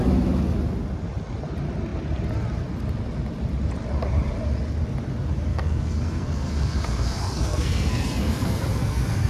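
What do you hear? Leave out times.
Rain and wet-street hiss, with wind buffeting the microphone.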